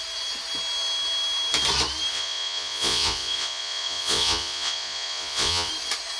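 Makita DFR550 cordless auto-feed screwdriver running with a steady high whine. Its pitch dips each time it drives a collated screw into a timber beam, about five screws at an even pace, roughly one every second and a quarter.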